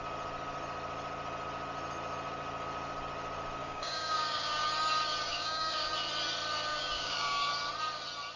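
Pneumatic die grinder running with a steady high whine. About halfway through, the burr bites into the metal: a gritty hiss joins in and the whine wavers and dips under load, until it stops near the end.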